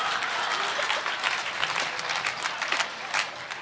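Audience applauding, a dense patter of many hands clapping that dies down near the end.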